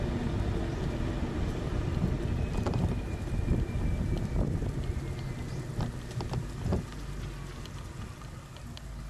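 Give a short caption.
Wind buffeting the microphone of a camera mounted on a moving electric kick scooter, over road rumble from its tyres on asphalt, with scattered short knocks.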